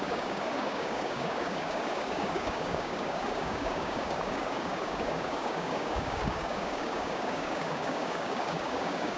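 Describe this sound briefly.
Shallow stream flowing over stones: a steady, even rush of running water.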